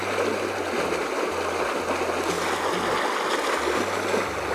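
Steady rushing of flowing water from a small stream.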